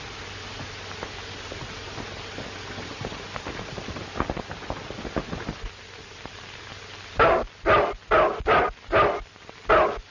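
A dog barks six times in quick succession near the end, over the steady hiss of an old film soundtrack.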